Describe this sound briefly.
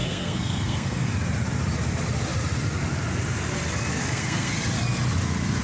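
Street traffic heard from the back of a moving motorbike: steady engine and road noise from the bike and the cars and motorbikes around it.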